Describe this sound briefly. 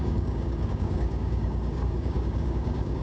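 Dirt late model race car's V8 engine running steadily, heard on the in-car camera.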